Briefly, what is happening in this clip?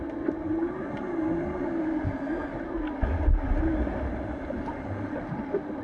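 Underwater pool sound.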